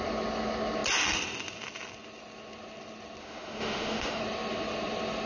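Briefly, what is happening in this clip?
Electric welder buzzing with a steady mains-type hum while welding a roller chain to the cylinder head.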